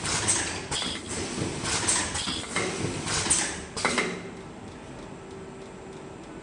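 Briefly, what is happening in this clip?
Ultrasonic ear-loop mask welding machine running through its repeating cycle.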